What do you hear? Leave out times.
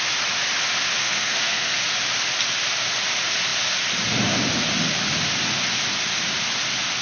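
Heavy rain pouring steadily in a thunderstorm.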